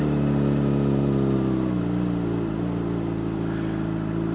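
Motorcycle engine running at a steady pitch while cruising in slowing freeway traffic, its note dropping slightly about two seconds in as the throttle eases.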